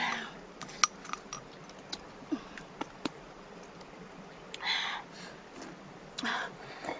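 Cooked river snail shells clicking and knocking sharply as they are handled, with short slurps as the snail meat is sucked out of a shell at the start, about five seconds in and again about a second later.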